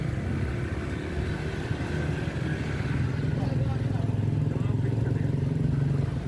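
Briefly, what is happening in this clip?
Honda PCX scooter being ridden along a street: a steady low drone of engine and road noise.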